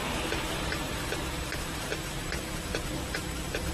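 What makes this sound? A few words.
ticking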